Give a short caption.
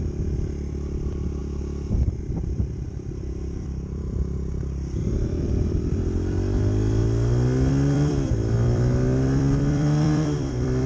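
Honda CRF100F dirt bike's small single-cylinder four-stroke engine accelerating through the gears, its pitch rising and dropping back at each upshift.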